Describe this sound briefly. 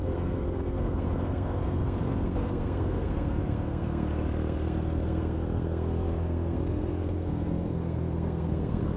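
Motorbike engine running at a steady speed while riding, a continuous drone with a strong low rumble.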